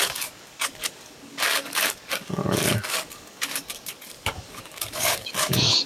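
Plastic clicks and clacks of a Moyu 15x15 cube's layers being turned by hand, coming in irregular bursts.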